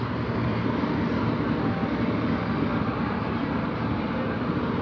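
Loud, steady background drone: an even, low whooshing hum with no separate events in it.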